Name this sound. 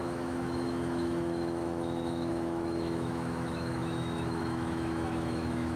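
insect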